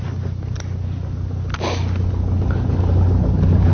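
Boat motor running with a steady low hum, getting slightly louder in the second half, with a short burst of noise about two seconds in.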